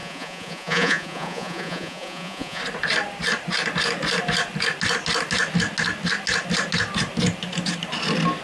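Plastic locknut of a toilet fill valve being spun up its threads by hand under the tank: a rapid run of light plastic clicks, about five a second, starting about two and a half seconds in and lasting several seconds, with a single click about half a second in.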